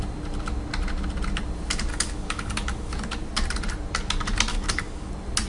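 Computer keyboard typing: irregular, quick key clicks as a command is typed, over a faint steady hum.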